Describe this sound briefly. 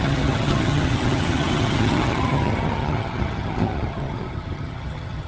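Chevrolet Malibu sedan driving up and pulling in.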